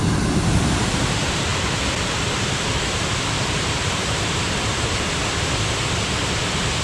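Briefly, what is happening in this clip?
Waterfall: a wide cascade of river water rushing steadily over rock ledges, a continuous even roar with no breaks.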